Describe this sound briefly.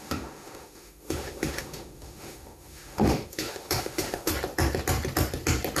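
Silicone spatula stirring and scraping thick semolina batter in a plastic bowl, soft wet scraping and light tapping.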